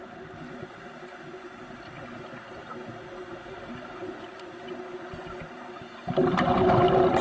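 Underwater ambience picked up by the camera, a steady low hum, broken about six seconds in by a sudden loud rush of bubbling lasting about two seconds that ends in a hiss, typical of a scuba diver's breath through the regulator.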